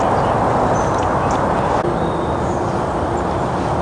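Steady outdoor background noise in an open field, with a few faint, high chirps. A faint low hum comes in about halfway through.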